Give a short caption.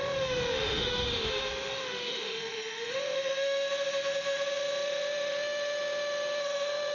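FPV quadcopter's brushless motors and DAL Cyclone 5045 propellers whining in flight, heard from the onboard camera with some wind noise.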